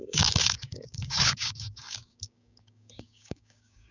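Packaging of a toy bow-and-arrow set being torn open by hand: several rough ripping tears in the first two seconds, then a few small clicks and taps as it is handled.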